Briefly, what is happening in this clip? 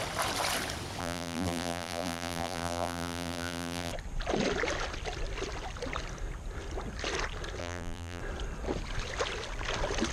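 Repeated splashing in shallow river water as a hooked steelhead thrashes at the surface beside a wading angler and dog, over a steady background of flowing water.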